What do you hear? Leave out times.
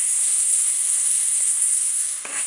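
Chopped onions and green chillies sizzling steadily in hot oil in a metal kadai, frying down until well browned.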